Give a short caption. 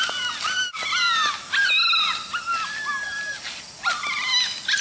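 Poodle puppy whining and yelping in short, high, wavering cries that come in bursts.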